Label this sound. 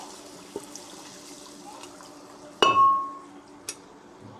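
pouring water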